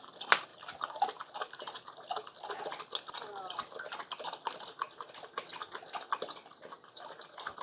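A dog lapping water from a stainless steel pet water fountain: a quick, irregular run of wet laps and small splashes.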